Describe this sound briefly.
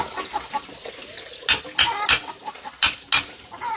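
Chickens clucking on and off throughout.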